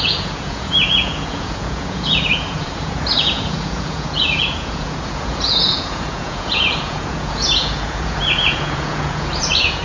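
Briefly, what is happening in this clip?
A bird chirping over and over.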